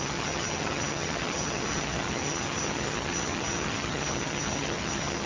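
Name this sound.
insect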